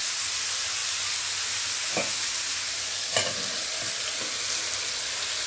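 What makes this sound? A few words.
frying pan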